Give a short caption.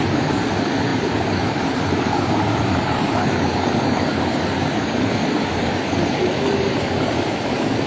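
Mountain stream rushing steadily over rocks and a small cascade.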